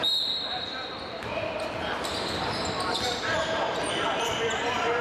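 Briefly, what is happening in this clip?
A basketball dribbled and bouncing on a hardwood gym floor during live play, with indistinct players' voices echoing in the large hall.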